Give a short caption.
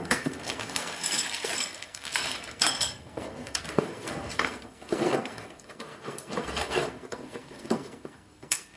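Cardboard box and plastic packaging being handled and opened: irregular rustling and crinkling with scattered knocks and clicks.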